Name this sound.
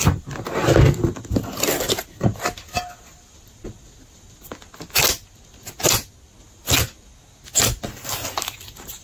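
slime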